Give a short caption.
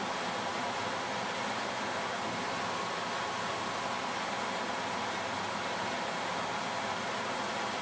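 Rebuilt 32-inch Escher Wyss P-5 two-stage pusher centrifuge with a 316 stainless steel basket, running.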